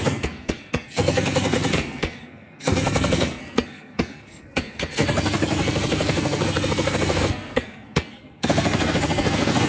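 Automatic gunfire in several long, rapid bursts with short gaps between them.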